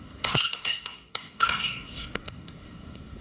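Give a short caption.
Metal spoon scraping and clinking against a small bowl as ricotta is scooped out.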